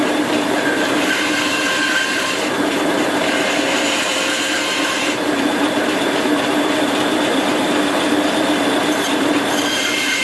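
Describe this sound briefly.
Bandsaw running steadily while a small turned wooden ball is fed into the blade again and again, cutting a grid of shallow kerfs.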